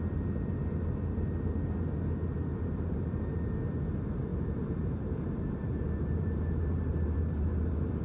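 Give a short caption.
Airliner cabin noise: a loud, steady low rumble from the engines and airflow, with a faint high whine held steady over it.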